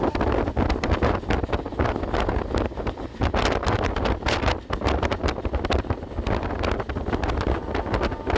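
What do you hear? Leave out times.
Indian Railways train running at speed, heard from the coach's open door or window: a steady low rumble and rattle with many sharp clicks and knocks, and wind buffeting the microphone.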